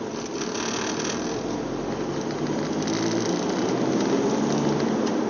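Car engine and road noise heard inside the cabin, a steady hum that grows gradually louder as the car picks up speed.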